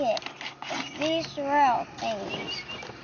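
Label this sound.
cardboard box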